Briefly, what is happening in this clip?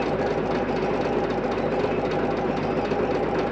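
CO2 laser cutter engraving MDF: its gantry makes a few short whining moves with a couple of clicks.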